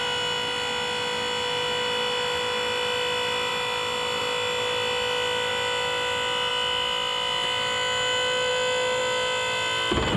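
Electric hydraulic pump of a Moritz 12-foot dump trailer running with a steady whine as it powers the raised dump bed back down.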